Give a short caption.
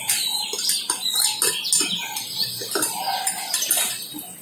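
A small plastic spoon stirring sugar into a glass of water, making rapid, irregular light ticks and clicks against the glass.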